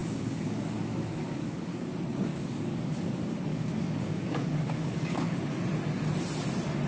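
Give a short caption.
Steady low mechanical hum of workshop background noise.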